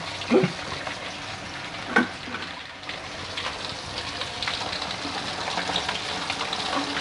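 Flour-coated chicken pieces deep-frying in a wok of hot oil: a steady crackling sizzle that grows louder from about three and a half seconds in. A few knocks come from the spatula against the wok as the pieces are stirred.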